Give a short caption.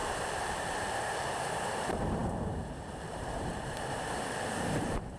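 Heavy rain and strong storm wind, a loud steady rushing noise.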